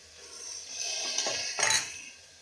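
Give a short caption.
Onion, ginger and garlic paste frying in hot oil in an aluminium pressure cooker, with spoon clinks and scraping against the pot.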